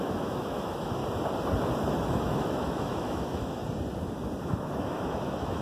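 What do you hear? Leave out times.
Small Lake Michigan waves breaking on a sandy beach.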